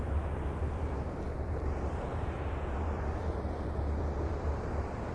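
Steady rushing roar of river water spilling through a dam's gates, with a low rumble of wind on the microphone.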